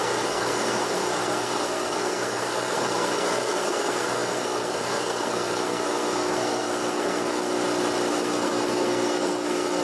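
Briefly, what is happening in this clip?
Vehicle cruising at a steady speed.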